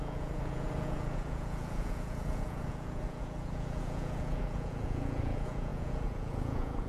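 Motorcycle engine running at a steady pace while riding, under a constant rush of wind and road noise.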